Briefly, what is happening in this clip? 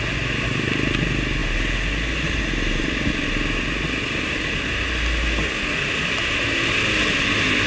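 KTM 390 Adventure's single-cylinder engine running steadily in low gear as the motorcycle wades through flood water, under a constant hiss of water spray and rain.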